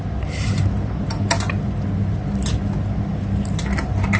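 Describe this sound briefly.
Scattered small clicks and taps of plastic and wire as hands tuck insulated wiring into a rice cooker's plastic base, with a few brief rustles, over a steady low hum.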